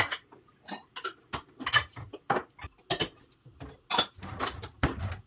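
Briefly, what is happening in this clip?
Pots and utensils being handled on a kitchen counter.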